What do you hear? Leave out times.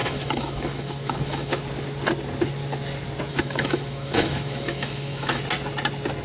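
Plastic Lego bricks clicking and clattering as they are handled and pressed together by hand: irregular small clicks.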